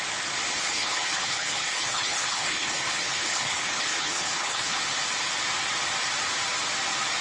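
Shallots and tomatoes frying in sesame oil in an aluminium pressure cooker, giving a steady, even sizzle. A single sharp click sounds near the end.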